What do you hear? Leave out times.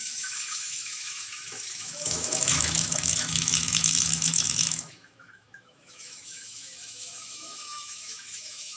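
Kitchen tap running into a stainless steel sink, water splashing off a small dish held under the stream.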